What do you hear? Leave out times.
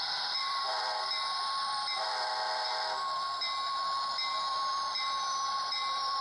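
Simulated sound of a Metra MP36 diesel locomotive from an HO-scale model's custom sound setup. A steady engine hiss runs throughout.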